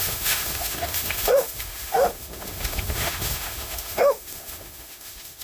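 Farm dog barking three times while driving sheep: two short barks close together, then a third about two seconds later.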